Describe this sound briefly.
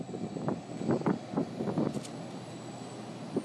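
Taiwan High Speed Rail 700T trainset arriving and slowing at the platform.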